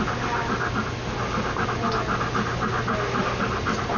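Adult German Shepherd panting quietly in a quick, even rhythm.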